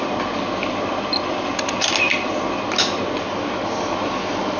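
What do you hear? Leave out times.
Camera shutters clicking in a few scattered bursts over a steady hall hum as a new phone is held up for photographs.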